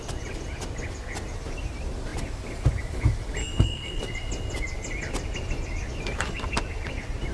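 Outdoor garden ambience: birds chirping, with thin held high whistles and quick faint ticks over a steady background hiss. A few soft low thumps come about midway.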